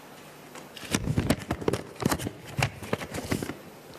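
Paper ballots being handled and unfolded near a table microphone: a dense run of crackles and clicks starting about a second in and stopping just before the end.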